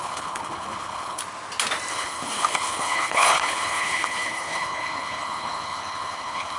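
A few sharp clicks from the Can-Am Spyder's handlebar switches as they are worked with the ignition on, over a steady hiss. A thin, steady high whine comes in about two seconds in. The engine is not yet running.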